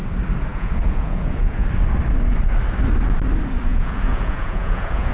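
Boeing 777 jet engines rumbling as the airliner touches down and rolls out, the engine noise swelling from about one and a half seconds in. Heavy wind buffeting on the microphone.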